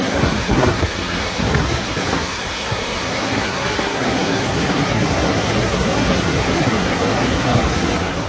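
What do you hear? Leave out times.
Steady rush of the Rhine Falls' white water pouring over the rocks and rapids, with wind buffeting the microphone.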